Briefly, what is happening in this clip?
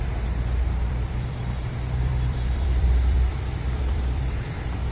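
Outdoor ambience.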